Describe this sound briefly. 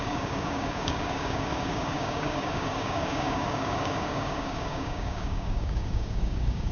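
Homemade chimney-style alcohol stove burning methanol under a cup of water, giving a steady soft rushing hiss that slowly grows louder.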